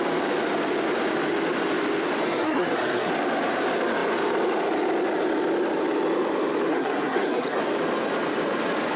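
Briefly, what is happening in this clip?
Several G-scale model trains running at once on floor-level track: a steady rumble and clatter of wheels on the rails and their motors.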